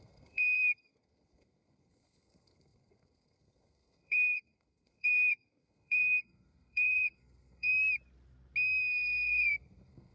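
Race starting signal sounding a steady high-pitched tone: one short blast, then five short blasts about a second apart and one longer blast, a countdown pattern typical of the final seconds to a sailing race start.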